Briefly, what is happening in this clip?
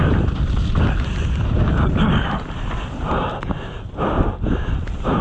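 Mountain bike on a rough trail, with heavy wind noise on the microphone.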